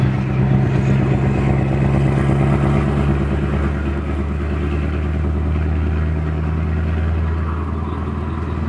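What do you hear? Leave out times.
Scania 164L 480's V8 diesel engine running as the truck drives along, heard from inside the cab.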